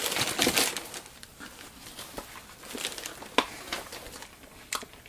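Crinkling rustle of a candy sack being opened and handled, dying away after about a second and a half, then a few faint, scattered clicks.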